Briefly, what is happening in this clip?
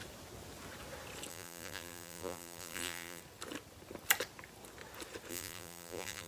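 A person biting and chewing a Hot Pocket: faint, scattered crunches and mouth clicks.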